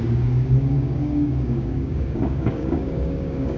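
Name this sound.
car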